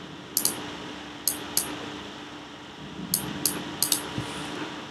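Scattered sharp clicks from working a computer's mouse and keyboard, about eight in a few seconds, some in quick pairs, over a faint steady hum.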